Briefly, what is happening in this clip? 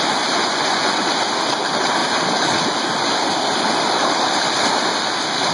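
Ocean surf washing over shoreline rocks: a steady rushing of water that swells and eases slowly.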